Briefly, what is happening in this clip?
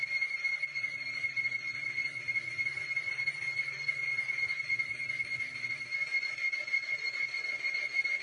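Lathe cutting tool squealing against a large spinning metal workpiece as it faces the bore: one steady, high-pitched whine that never changes pitch, with a low machine hum beneath.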